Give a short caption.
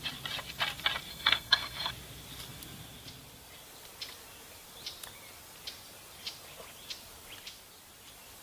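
Small twig fire crackling as it catches.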